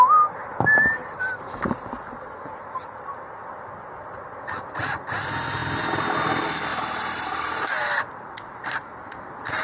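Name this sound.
drill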